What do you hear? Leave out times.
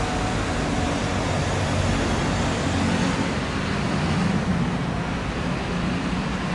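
Steady road traffic noise from a city street.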